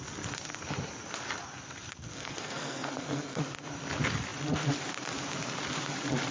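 A wild giant honey bee colony buzzing steadily at close range on its open comb, the hum filling out after a few seconds. Scattered clicks and a couple of knocks sound over it.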